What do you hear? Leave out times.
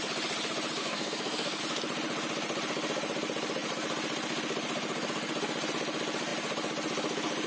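Engine-driven sawmill circular saw with a 60 cm blade with alternately set teeth, running steadily while timber is fed through it, mixed with the drive engine's steady running.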